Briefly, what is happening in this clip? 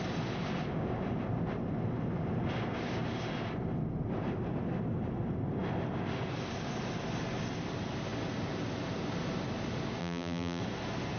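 Helicopter in flight, heard from inside the cabin: a loud, steady drone of engine and rotors.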